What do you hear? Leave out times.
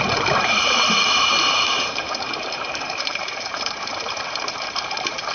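Underwater scuba-dive audio: rushing, gushing bubbles from a diver's regulator exhalations over a steady high whine, as picked up by a camera in an underwater housing.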